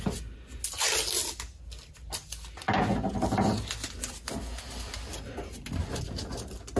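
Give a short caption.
Blue painter's tape being pulled off the roll and torn, heard as several short rips at irregular intervals.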